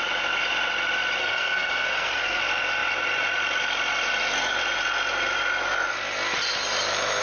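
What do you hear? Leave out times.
Cordless Milwaukee Super Sawzall reciprocating saw with a Diablo Steel Demon AMPED carbide-tooth blade cutting through a thick steel I-beam.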